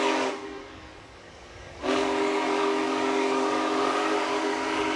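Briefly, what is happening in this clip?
Union Pacific Big Boy 4014's chime steam whistle blowing long chord blasts.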